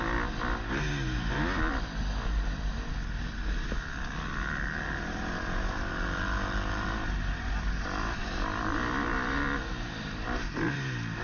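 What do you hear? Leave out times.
Motocross motorcycle engine revving hard and easing off over and over as it is ridden around the track.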